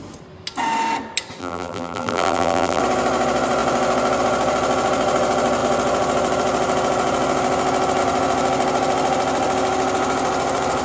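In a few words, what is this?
sewing machine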